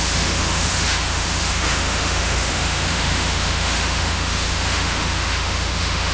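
Pressure washer running while its wand sprays a steady hissing stream, over a constant low rumble, as in soft washing with a downstreamed chlorine (sodium hypochlorite) mix.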